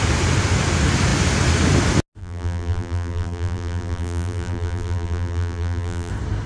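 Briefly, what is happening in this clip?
Steady drone of a ship's engine under the rush of wind and churning wake water on a moving ship's deck.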